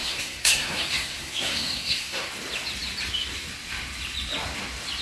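Birds chirping faintly: many short, high chirps repeating, with one sharp click under a second in.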